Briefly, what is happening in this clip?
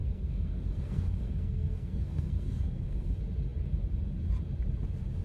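Steady low rumble of a train rolling through a level crossing, heard from inside a car waiting at the crossing.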